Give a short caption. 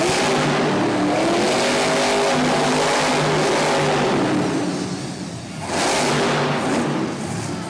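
Monster truck's supercharged V8 revving hard in repeated bursts.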